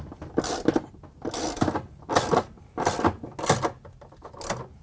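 Ratchet wrench with a 10 mm socket and extension clicking in short back-and-forth strokes as it drives a screw down, about seven strokes under a second apart, stopping near the end.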